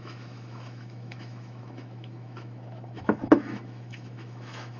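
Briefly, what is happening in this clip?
A heavy black pot of porridge being handled.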